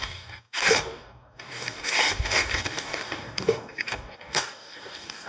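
Stiff plastic blister packaging being cut and pried open with a knife: crinkling, scraping plastic broken by sharp snaps, the loudest about three-quarters of the way through.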